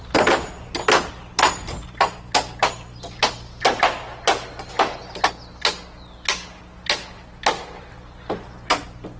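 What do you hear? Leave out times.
Hammers driving nails into wooden roof rafters.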